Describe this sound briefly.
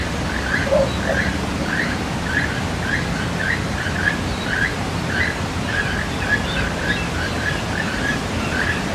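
Outdoor ambience.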